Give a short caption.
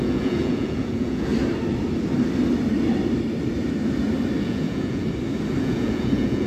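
Intermodal freight train's container and tank-container wagons rolling past at speed.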